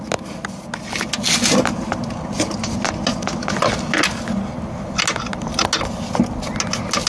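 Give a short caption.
Irregular small clicks, rattles and scrapes of a small screwdriver and fingers prying at a broken plastic reverse-cable lock on a Sea-Doo jet ski, working the threaded piece loose from its housing.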